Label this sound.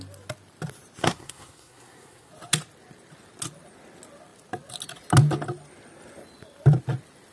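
goat; firewood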